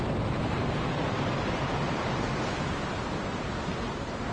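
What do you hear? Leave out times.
Ocean surf washing over rocks and the shore in a steady rush, with wind buffeting the microphone as a low rumble.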